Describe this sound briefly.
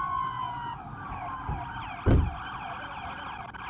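Police patrol car sirens.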